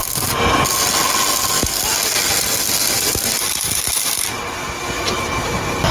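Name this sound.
chipping hammer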